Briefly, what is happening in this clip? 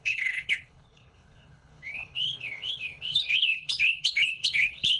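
Orange-headed thrush singing in long, fast runs of high chirping and warbling notes, broken by short pauses, over a steady low hum.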